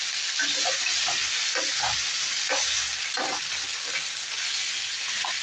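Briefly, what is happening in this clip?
Beef strips sizzling steadily in a frying pan, with a metal spoon scraping and knocking against the pan now and then as the meat is stirred.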